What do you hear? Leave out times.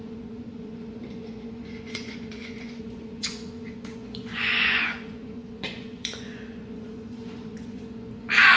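A person gagging and coughing after downing a turmeric shot.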